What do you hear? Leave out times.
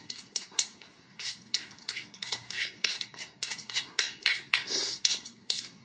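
Large metal spoon clinking and scraping against a bowl as fried onions are pressed down to squeeze out their oil.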